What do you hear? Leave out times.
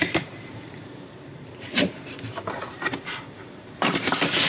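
White cardboard box and paper packaging being handled: irregular rustling, scraping and light knocks, on and off with short quiet gaps.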